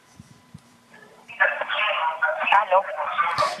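Thin, narrow-band voice coming in over a telephone line about one and a half seconds in, after a brief hush with a faint hum on the line. The caller's radio is feeding back into the call loud enough to make talking impossible.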